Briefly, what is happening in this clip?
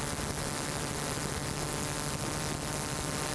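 Multirotor drone's electric motors and propellers running steadily as it hovers, heard from the camera mounted on the drone itself.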